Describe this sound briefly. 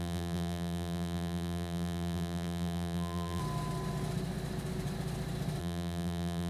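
Vehicle engine idling, a steady low hum that holds level throughout.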